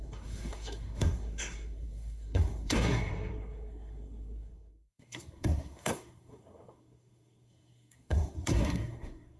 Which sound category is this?
Sound effects > Objects / House appliances